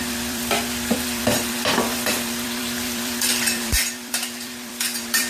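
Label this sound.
spatula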